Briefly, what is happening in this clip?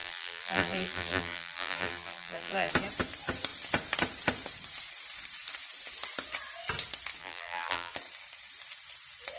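Clam meat sizzling in a nonstick frying pan while a wooden spatula stirs it, with steady scraping and tapping on the pan. The meat is being fried down until crisp and dark.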